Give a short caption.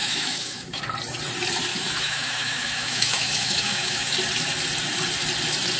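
Bathroom sink tap running steadily into the basin during a wet shave.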